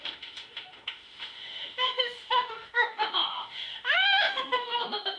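Kids laughing and giggling, with a loud, high-pitched squeal about four seconds in.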